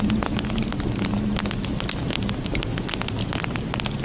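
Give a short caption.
Wood fire in a fireplace crackling, with many quick sharp pops and snaps over a low steady hum.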